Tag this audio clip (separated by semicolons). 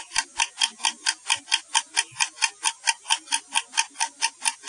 kitchen; OWI; timer